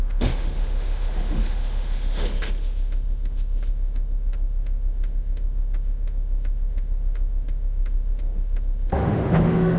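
Steady low drone of a car on the move, with a regular sharp ticking about three times a second. About nine seconds in, the sound switches abruptly to a louder, rougher engine and road noise.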